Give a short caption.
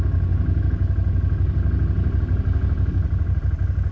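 ATV engine running under way, a steady low rumble that shifts in pitch and level several times as the throttle changes.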